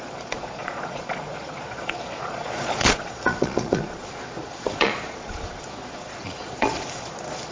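Cooking utensils knocking and clinking: a spoon stirring in a pot on the stove, with one sharp knock about three seconds in and a few lighter taps after it.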